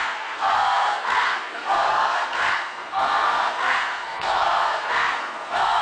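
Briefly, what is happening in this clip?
Large concert crowd shouting a chant in unison.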